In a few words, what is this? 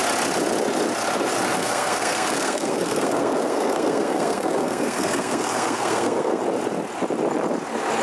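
tractor engine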